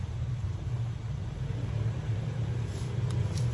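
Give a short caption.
Pot of water with moringa pods at a rolling boil, a steady low rumble.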